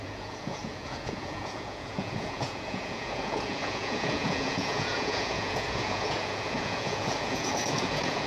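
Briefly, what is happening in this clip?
Indian Railways passenger train running at speed, heard from inside a coach.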